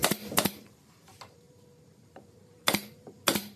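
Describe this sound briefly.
Pneumatic brad nailer firing brads into wooden trim.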